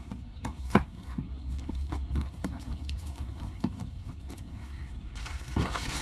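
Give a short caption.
Plastic film wrapped around a ride-on car seat crinkling and crackling as it is handled.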